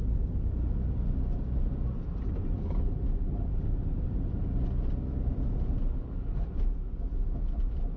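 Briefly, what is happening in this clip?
Honda kei car driving: steady engine and road noise, a low rumble with a faint engine hum.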